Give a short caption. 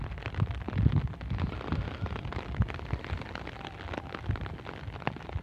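Wind buffeting the microphone in uneven gusts, a low rumble with crackling over it.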